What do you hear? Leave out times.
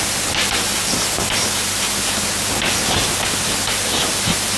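Chalk writing on a blackboard: a string of faint, irregular taps and short scratches as letters are written.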